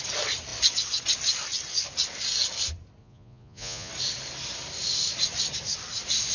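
Water spraying onto a truck's alloy wheel and tire, wetting it down before a wheel cleaner is applied. It is a steady hiss with a crackle of droplets on the metal. It stops a little after two and a half seconds in, starts again under a second later, and cuts off suddenly near the end.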